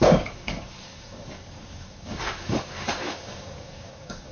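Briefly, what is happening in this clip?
Metal clicks and knocks from handling a homemade hydraulic bottle-jack tool and its steel plates.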